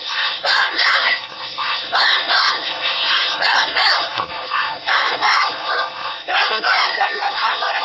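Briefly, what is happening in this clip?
A protesting crowd of men and women shouting slogans, many voices at once, loud throughout.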